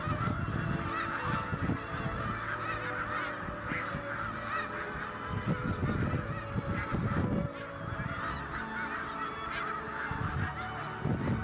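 A large flock of snow geese calling together: a dense, continuous chorus of overlapping honks, over a low rumble.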